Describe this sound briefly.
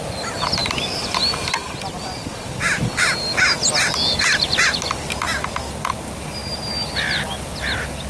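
Birds calling: runs of short, harsh calls repeating in bursts over and over, with a few sharp clicks between them.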